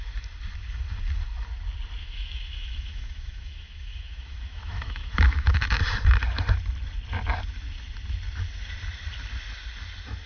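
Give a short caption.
Wind rumbling on a moving action camera's microphone while skiing downhill, with skis scraping over groomed snow and a few short clicks.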